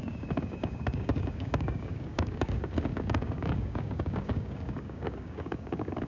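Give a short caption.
Aerial fireworks exploding in quick succession.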